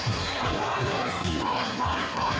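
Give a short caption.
Basketball game sounds echoing in a large gym: the ball bouncing on the court, sneakers squeaking, and players and spectators calling out.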